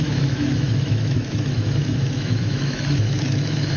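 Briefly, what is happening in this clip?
Steady low mechanical rumble with a constant hum running through, like a motor running, with no change in pace.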